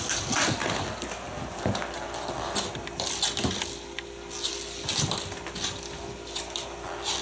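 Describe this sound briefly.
Kittens playing with small plastic balls on a wooden floor: scattered clicks, taps and rattles of balls and paws on the boards.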